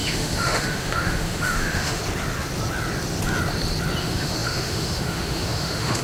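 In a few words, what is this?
bird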